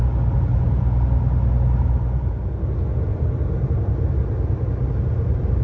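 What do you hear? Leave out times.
A motor vehicle's engine running steadily with a low hum.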